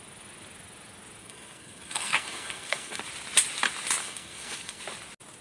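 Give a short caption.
Dry banana leaves and brush rustling and crackling as they are pushed through or struck with a pole: a quiet stretch.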